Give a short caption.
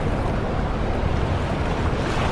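Large motor yacht passing under way: its engines rumble under a steady rush of churning wake water.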